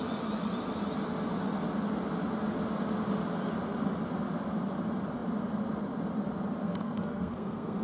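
A South Western Railway Class 450 Desiro electric multiple unit running at low speed, a steady drone of its traction equipment and wheels on the rails. A few sharp clicks come near the end.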